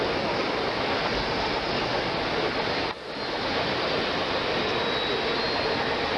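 Steady rumbling, hissing din with no clear tones from an O-scale model Southern Pacific diesel switcher running with its boxcars. The sound dips briefly about halfway through.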